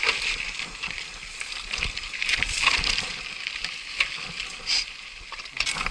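Trek Superfly mountain bike rolling over a rough dirt singletrack: tyre noise on loose dirt with irregular clicks and rattles as the bike jolts over bumps.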